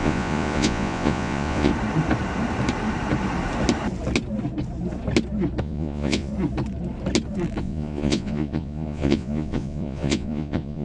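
Inside a car driving slowly through deep, unplowed snow: a steady low rumble of engine and tyres, with frequent sharp clicks and crackles. A steady hiss cuts off suddenly about three and a half seconds in.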